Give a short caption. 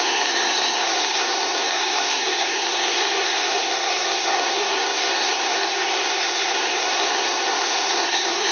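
Sherline mini milling machine running steadily with a steady whine as a 5/16-inch cobalt roughing end mill takes a full-depth cut, about 5/8 inch deep, in one pass through A2 tool steel.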